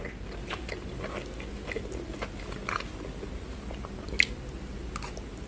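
Close-miked chewing of baked penne with melted mozzarella cheese: soft, wet mouth sounds broken by many small clicks. A single sharper click stands out a little before four and a half seconds in.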